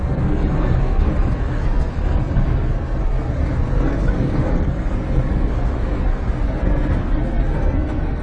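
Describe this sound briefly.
Scania K124 bus with its 360 hp diesel engine under way, heard from the driver's seat as a steady low engine drone mixed with road and wind noise.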